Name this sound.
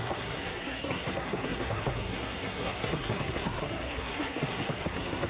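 freight train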